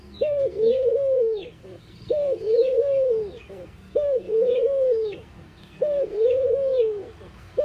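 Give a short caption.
A caged dove cooing.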